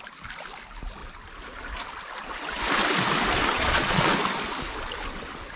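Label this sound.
waves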